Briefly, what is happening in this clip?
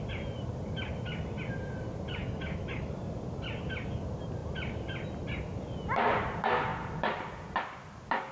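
Birds giving short, repeated calls in quick clusters throughout.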